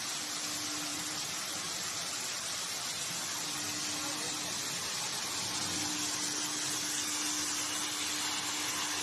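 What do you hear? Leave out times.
Mushroom net washing machine running: a steady hiss of water spraying from rows of nozzles onto the net, over a steady motor hum.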